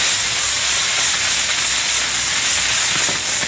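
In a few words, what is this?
fireworks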